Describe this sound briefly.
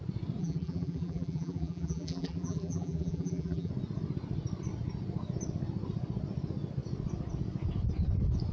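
Small birds chirping in short, high notes over a low steady rumble.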